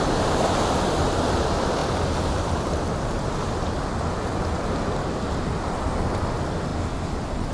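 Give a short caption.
Water pouring through a lake spillway under strong pressure: a steady, dense rush of water.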